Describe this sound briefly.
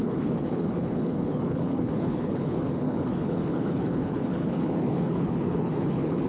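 Steady cabin drone of an Air Arabia Airbus A320-family airliner in flight, heard from a window seat: engine noise and rushing air, low and even throughout.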